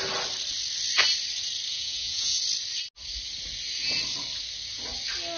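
Insects chirring steadily, a continuous high-pitched hiss.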